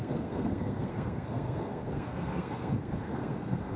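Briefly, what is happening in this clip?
Steady wind rush buffeting the microphone of a moving motorcycle, mixed with the motorcycle's running engine.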